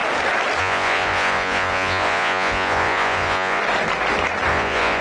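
Crowd applauding steadily, a dense continuous clapping.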